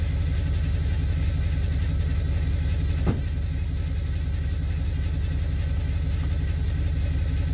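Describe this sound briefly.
Lifted classic car's engine idling steadily with a low, even rumble.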